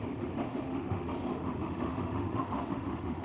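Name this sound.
train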